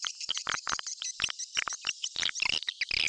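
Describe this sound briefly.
Swiftlet caller sound: a dense, continuous chorus of chittering swiftlet calls with rapid clicks, the lure sound that is played to draw swiftlets into a swiftlet house.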